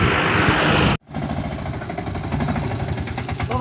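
Wind rushing on the microphone, then after an abrupt cut a diesel autorickshaw engine idling with a rapid, even beat.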